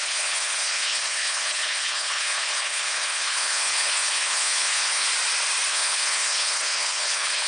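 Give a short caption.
Bosch GWS 11-125 CE angle grinder's brushed motor free-running without a disc, a steady high whine.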